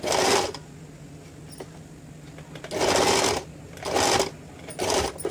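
Electric sewing machine stitching in short runs: about five brief bursts of roughly half a second each, with pauses between as the fabric is guided along the seam.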